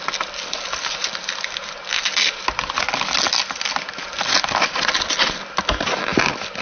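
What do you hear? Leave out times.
Thin clear plastic protective film crinkling and crackling in irregular bursts as it is peeled off a plastic RC truck body shell and crumpled in the hand.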